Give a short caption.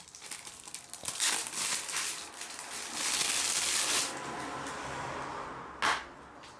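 Plastic DVD case being handled at close range.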